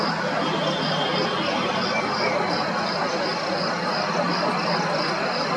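Night insects, crickets, chirping in a steady rhythm of about three pulses a second over a continuous hiss, with a few brief rising calls near the end.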